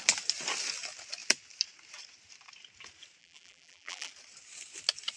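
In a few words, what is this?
leaf litter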